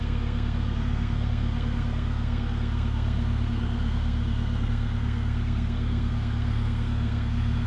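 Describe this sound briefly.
Kubota KX40 compact excavator's diesel engine running steadily under load as its forks lift a pair of roof trusses.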